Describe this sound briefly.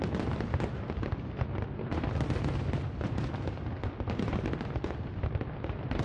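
Barrage of aerial firework shells bursting: rapid overlapping bangs over a continuous low rumble.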